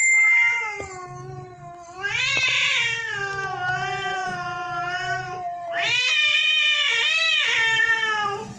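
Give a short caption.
A cat meowing in a series of long, drawn-out calls whose pitch wavers up and down, about five of them with pauses between.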